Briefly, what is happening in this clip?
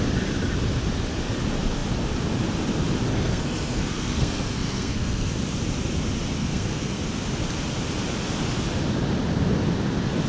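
Ocean surf washing onto a sandy beach, a steady rushing noise, with wind buffeting the microphone.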